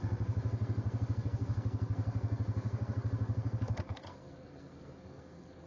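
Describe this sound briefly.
New Holland T7.190 tractor's six-cylinder diesel engine running under load close by as it tows an umbilical slurry dribble bar.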